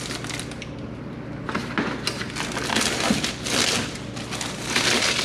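Cardboard product box being opened with a small folding knife, its seal cut and flaps pulled apart: irregular scraping, crinkling and crackling that starts about two seconds in, with a few sharp clicks near the end.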